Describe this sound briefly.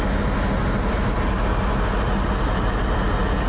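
Helicopter engine and rotor running steadily in flight, heard as loud, constant cabin noise with a steady low hum.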